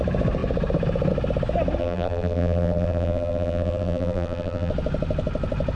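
Fishing boat's engine running steadily, with a fast, even pulse.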